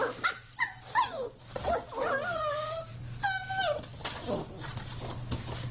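Border Collie puppies yipping and whining: a string of short high cries, then longer wavering whines about one and a half and three seconds in, and a last falling whine, followed by scuffling.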